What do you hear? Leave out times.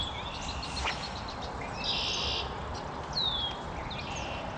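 Songbirds calling along the shore.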